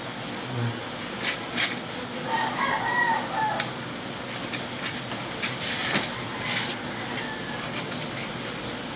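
A chicken calling briefly in the background about two and a half seconds in. Light clicks and knocks come from circuit boards being handled and set down on a workbench.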